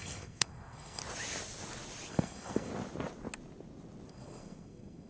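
A lighter clicks just under half a second in as it lights the fuse of a Korsar-1 firecracker lying on snow, followed by a brief soft hiss. Around the middle there are several crunching footsteps in snow, and then it goes quieter.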